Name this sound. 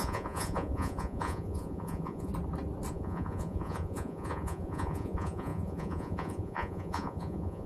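hand tools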